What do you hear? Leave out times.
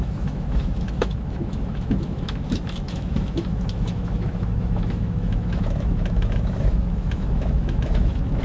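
Pickup truck driving on a dirt track, heard from inside the cab: a steady low engine and road rumble with a faint steady hum, and a few sharp knocks from the tyres and cab.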